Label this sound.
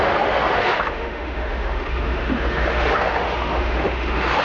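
water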